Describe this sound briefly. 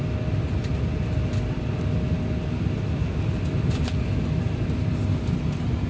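Jet airliner cabin noise on final approach: a steady roar of the engines and rushing air, with a faint steady engine whine and a few light rattles.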